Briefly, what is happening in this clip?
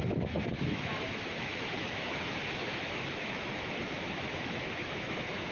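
Floodwater rushing over a weir, a steady even roar of water.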